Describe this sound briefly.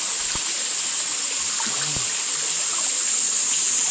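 Mountain valley stream running steadily over rocks, an even rush of water with a few faint ticks and small splashes.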